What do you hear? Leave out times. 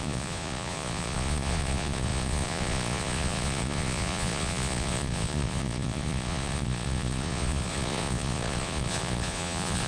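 Jet aircraft noise: a steady whine with a high, thin whistle over a low rumble.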